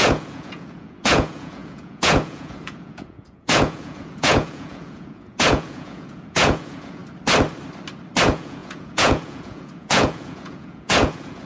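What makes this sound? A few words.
rifle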